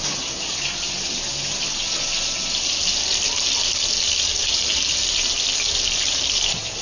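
Running water pouring steadily, heavier from about three seconds in and easing off sharply near the end.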